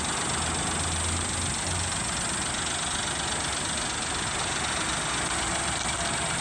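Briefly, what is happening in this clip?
Honda Acty mini truck's small three-cylinder engine idling steadily.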